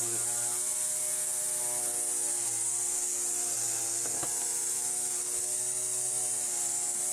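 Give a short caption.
A steady hum holding one even pitch.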